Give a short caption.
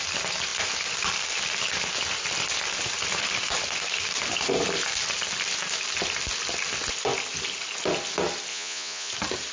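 Prawns, onion and carrots sizzling in hot oil in an electric skillet.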